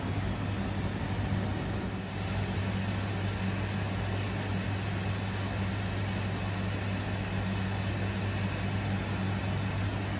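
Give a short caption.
Steady kitchen noise with a constant low hum: a commercial gas burner running at full flame and the kitchen ventilation, with sauce boiling hard in an aluminium pan.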